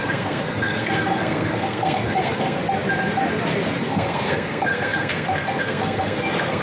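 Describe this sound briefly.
Livestock bells on a grazing flock clinking irregularly, several small rings at the same couple of pitches.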